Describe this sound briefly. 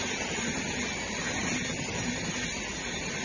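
Rajdhani Express LHB passenger coaches rushing past at about 130 km/h.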